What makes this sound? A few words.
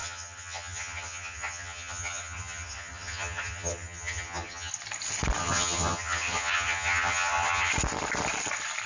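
frying onion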